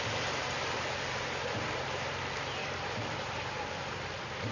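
Rushing and splashing of water churned by a dragon boat crew's paddles as the boat passes close by, with faint low thuds about every second and a half.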